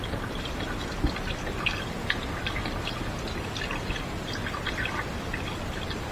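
Chicken broth pouring from a bottle into a pot of raw chicken thighs: a faint steady trickle with scattered small splashes.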